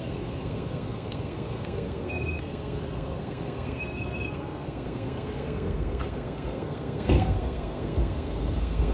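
Hankyu train rumbling as it slows to a stop, with a few short high squeals from the wheels and brakes. About six and a half seconds in, the passenger sliding doors start to open with a sudden loud burst of sound, followed by a couple of smaller jolts.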